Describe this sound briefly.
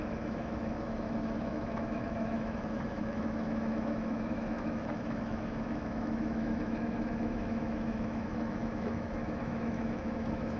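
Small electric motor of a rotating display turntable running with a steady, even-pitched hum.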